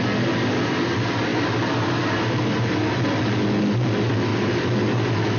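Loud, unbroken wall of heavily distorted electric guitar noise through an amplifier and effects pedals: a steady low drone under a harsh hiss.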